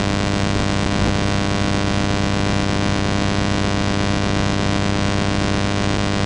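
Steady electrical buzz with many overtones, unchanging in pitch and level: mains hum picked up in the tape transfer while the picture is blank.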